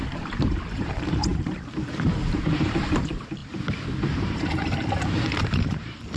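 Pedal-drive fishing kayak under way on calm water: a steady low rumble of water against the hull, with a few sharp knocks, the loudest about half a second in.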